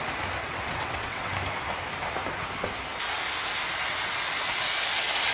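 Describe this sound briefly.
OO gauge model train, a Wrenn West Country class locomotive hauling Southern coaches, running along the track: a steady whirring hiss of motor and wheels with a few faint clicks from the rails.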